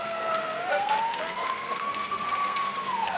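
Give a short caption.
A fully involved wood-frame house fire crackling, with many sharp pops throughout.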